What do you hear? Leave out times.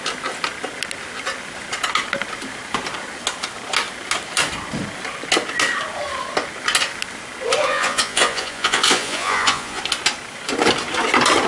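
A screwdriver turning a screw into a computer case's sheet-steel drive bay to hold a disc drive in place: irregular small clicks and light metal taps.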